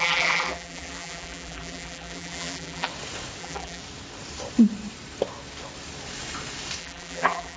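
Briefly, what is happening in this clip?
Thin slices of beef sizzling on a hot grill plate, with chopsticks pushing and turning them.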